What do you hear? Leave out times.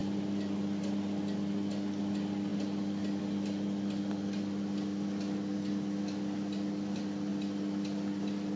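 Steady low hum of marine aquarium pumps, with faint, irregular ticking over it.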